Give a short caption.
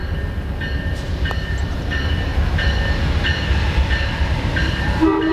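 Amtrak GE P42DC diesel-electric locomotive approaching and passing.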